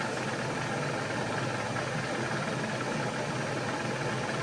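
Milling machine running, a 3 mm slot drill cutting a short slot in a metal part: steady motor and cutting noise that fades away near the end.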